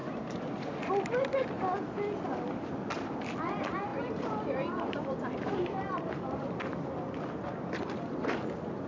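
Indistinct chatter of several people talking at a distance, over a steady background rush, with a few sharp clicks or footsteps on the paved path.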